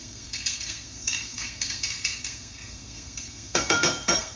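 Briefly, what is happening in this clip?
Metal spoon scraping and tapping against a small glass bowl while mayonnaise is scooped and knocked off into it: light clicks.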